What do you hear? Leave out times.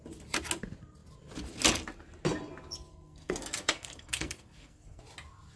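Parts of a smart TV being pried and broken apart by hand: a run of sharp cracks and clicks.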